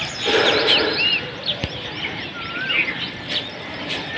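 Small birds chirping, many short, quick calls, over faint outdoor background noise.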